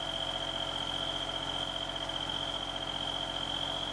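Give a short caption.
Deutz diesel engine of a 2006 JLG 450AJ articulating boom lift running steadily while the boom and platform are operated. A steady high-pitched alarm tone from the lift sounds over it.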